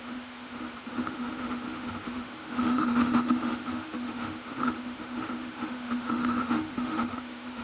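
Precipitation drops pattering and ticking on the camera, denser from about two and a half seconds in, over a steady faint hum.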